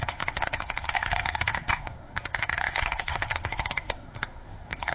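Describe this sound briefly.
Steady two-handed typing on a mechanical keyboard fitted with lubed, filmed Boba U4t tactile switches, SA-profile keycaps and a POM plate. A dense run of key clacks is broken by a few short pauses.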